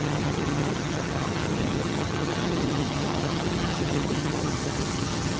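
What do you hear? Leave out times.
Tractor-driven Mus-Max wood chipper chipping brushwood fed in by its crane: a loud, steady din of the engine working under load and wood being shredded, with the chips blown out through the discharge spout.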